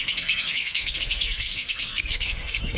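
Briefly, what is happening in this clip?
A flock of caged lovebirds chattering.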